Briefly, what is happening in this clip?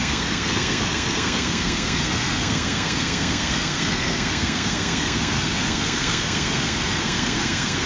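Steady rush of whitewater from a cascade pouring into a fast, shallow river: an even, unbroken noise at a constant level.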